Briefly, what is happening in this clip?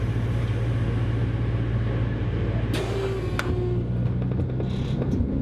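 Class 221 Voyager diesel train running with a steady low rumble.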